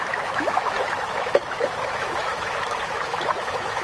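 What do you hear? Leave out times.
Shallow stream rushing over rocks: a steady, even water hiss, with a faint knock or two.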